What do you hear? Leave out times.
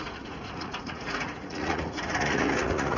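Hand truck rolling and rattling across packed, frozen snow, with footsteps crunching in the snow.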